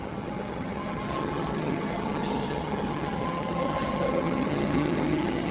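Comeng suburban electric multiple unit moving along a station platform: a steady electric hum with faint whining tones over the rumble of wheels on rail, and two short hisses about one and two seconds in.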